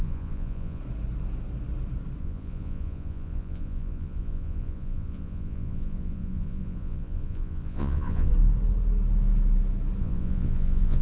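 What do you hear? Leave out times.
Seat Arona's 1.5 TSI turbocharged four-cylinder petrol engine and tyre rumble while driving, heard from inside the car.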